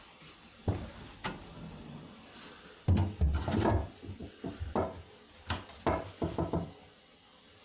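Irregular wooden knocks and thuds as a timber cupboard front frame is handled and shifted into the alcove for a trial fit, the heaviest thuds coming in a cluster about two and a half to three and a half seconds in.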